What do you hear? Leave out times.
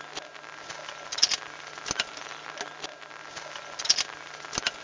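Small electric motor driving the wooden stick linkage of a pencil drawing machine.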